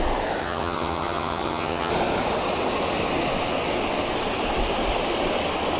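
Steady rush of water from a small waterfall spilling over a low weir into a creek pool.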